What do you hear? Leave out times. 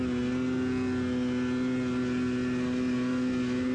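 Older Polaris snowmobile's two-stroke engine running hard at a steady high pitch while climbing.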